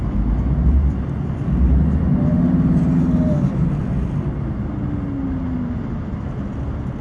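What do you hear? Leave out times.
Diesel passenger train's engine running.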